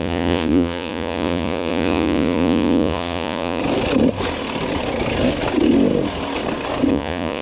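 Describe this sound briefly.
Dirt bike engine revving up and down at low speed while it climbs over loose rock, with scattered knocks.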